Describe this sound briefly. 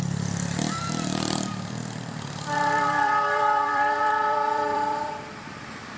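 Passenger train running across a concrete viaduct, wheels rumbling and clattering on the rails.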